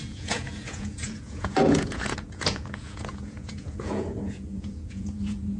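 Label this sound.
metal pipe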